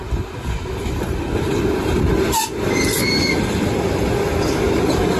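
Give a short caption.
ED4M electric multiple unit approaching and passing close by, its wheels rumbling on the rails and growing steadily louder.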